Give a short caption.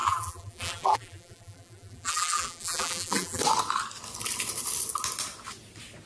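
Close-up handling of small plastic toy containers: irregular clicks, taps and short scraping rustles.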